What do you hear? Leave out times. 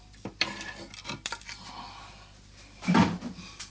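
A hand tool working a plaster cast.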